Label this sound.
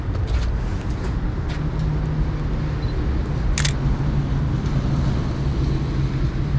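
traffic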